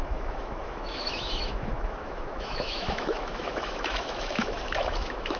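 Shallow river water running and lapping close by, with small splashes now and then.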